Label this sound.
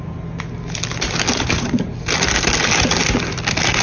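potatoes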